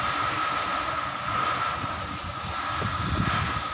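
Steady mechanical background noise with an even, high whine. A few soft knocks come from hands handling the angle grinder's plastic housing while its wires are tucked in.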